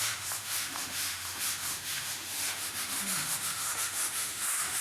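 Whiteboard duster being wiped back and forth across a whiteboard to erase writing: repeated rubbing strokes, louder near the end.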